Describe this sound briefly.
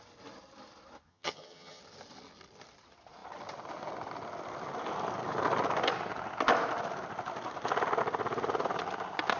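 Skateboard wheels rolling over rough pavement, broken by sharp clacks of the board popping and landing.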